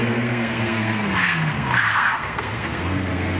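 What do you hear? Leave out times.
BMW E30 318is rally car's four-cylinder engine revving hard as the car slides on ice.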